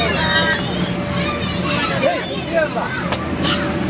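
Indistinct chatter of children and adults over the steady low hum of an inflatable bounce house's air blower.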